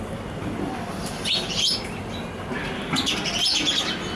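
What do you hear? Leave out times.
House sparrows chirping: many short, sharp chirps in irregular runs.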